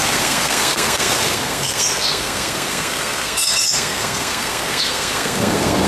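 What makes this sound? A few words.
thunderstorm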